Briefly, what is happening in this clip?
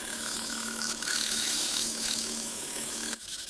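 Wood lathe running while a turning tool cuts and scrapes the spinning wood in passes, a steady hiss that stops and starts. A steady low motor hum runs under it in the first part.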